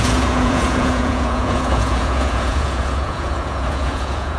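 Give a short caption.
A Sri Lanka Railways Class S9 diesel multiple unit passes at close range, its wheels clacking quickly over the rail joints.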